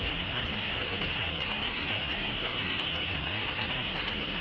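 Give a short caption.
Steady, unbroken rush of fast-flowing water, loud and even throughout.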